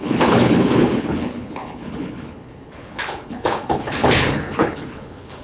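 Hollow plastic ball pit balls shifting and clattering against one another as bodies move through them: a rustling stretch at the start, then a run of sharp clacks a few seconds in and another burst near the end.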